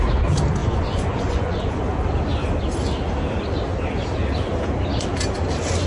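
Hand trowel scraping and digging in loose garden soil, with a few soft knocks, while birds chirp in the background.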